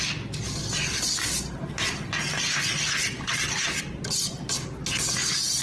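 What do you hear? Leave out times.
A utensil scraping and knocking against a stainless steel pot while stirring a thick mix of condensed milk, toasted coconut and butter, in repeated strokes with short pauses and a few sharp knocks.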